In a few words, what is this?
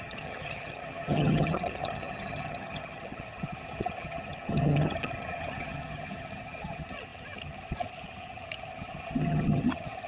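underwater ambience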